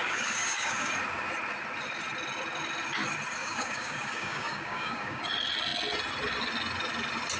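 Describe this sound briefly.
Wood lathe running while a hand-held chisel cuts a spinning wooden spindle: a steady mechanical whirr with rough scraping of the tool on the wood, broken by a few sharp knocks.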